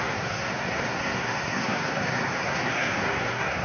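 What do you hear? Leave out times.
Eurocopter EC135 air-ambulance helicopter running on the ground with its rotor turning: a steady turbine whine over the rotor noise.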